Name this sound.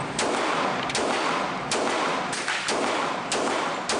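pistol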